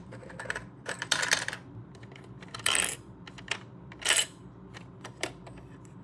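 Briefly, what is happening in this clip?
Hard plastic clicks, taps and knocks as the parts of a toy refrigerator, its miniature plastic food pieces and a small plastic cup are handled and set down.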